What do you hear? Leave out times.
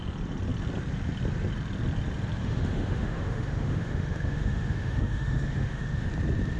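Engine of a moving road vehicle running steadily, with wind buffeting the microphone as it rides along the road.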